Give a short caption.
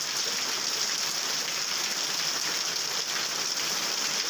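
Heavy rain falling steadily on a wet road and into puddles, a dense, even hiss.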